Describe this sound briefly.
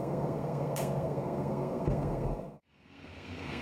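Steady low room hum with two small handling clicks from a toothbrush and toothpaste tube.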